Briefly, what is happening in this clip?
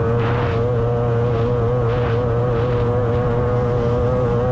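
30 hp two-cylinder racing outboard motor running flat out at a steady high pitch, with occasional short knocks.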